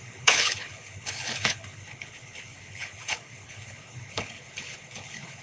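Banana leaf rustling as it is handled for wrapping pepes: two short rustles about half a second in, then a few faint taps.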